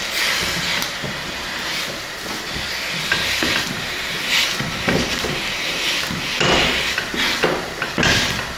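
Wooden cooking stick stirring and pressing stiff ugali in a stainless steel saucepan, with irregular knocks and scrapes against the pan over a faint steady hiss. The two loudest knocks come about two-thirds of the way through and again near the end.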